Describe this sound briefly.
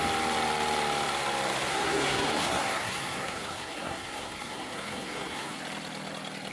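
Johnson 15 HP two-stroke outboard running at full throttle with the jon boat on plane.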